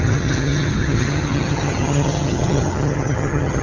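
Strong wind buffeting the phone's microphone: a steady low rumble.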